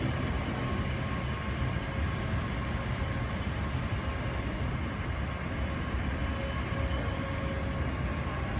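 Airbus A320-232's IAE V2500 turbofan engines at idle thrust as the jet taxis in slowly: a steady low rumble with a faint whine over it.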